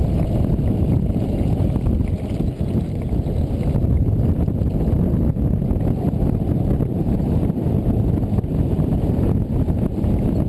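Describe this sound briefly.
Wind rushing over an action camera's microphone as a downhill mountain bike descends at speed, with knocks and rattles from the bike over the stony track.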